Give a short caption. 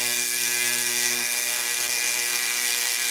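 AC TIG welding arc on cast aluminium: a steady, loud electrical buzz with a strong high hiss.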